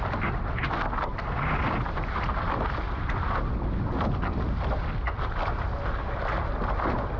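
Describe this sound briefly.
Steady wind buffeting the microphone, with water rushing and splashing past the hulls of a Nacra 15 sailing catamaran under way.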